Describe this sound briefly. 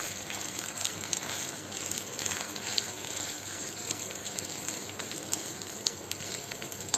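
Mashed boiled potato sizzling as it fries in hot ghee in a nonstick pan, stirred and scraped with a steel spoon.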